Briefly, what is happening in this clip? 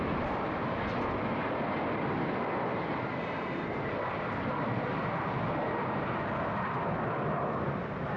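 Twin jet engines of a Boeing 777 airliner at takeoff thrust: a loud, steady roar through the takeoff roll and liftoff that slowly fades as the jet climbs away, with a few whining tones coming and going in it.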